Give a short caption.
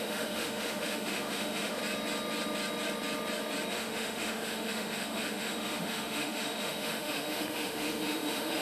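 AMI 9-2500 closed orbital welding head fusion-welding a tube: a steady hum from the welding equipment.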